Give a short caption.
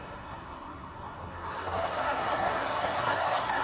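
Tapping machine motor running as a tap cuts threads into holes in a metal fixture plate.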